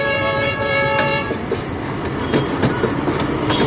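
A loud horn held in one long blast that stops about one and a half seconds in, over steady street traffic noise. A few sharp clinks follow later on, the sound of steel plates being handled.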